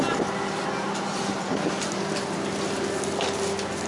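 A steady low mechanical hum with faint background voices and a few light knocks.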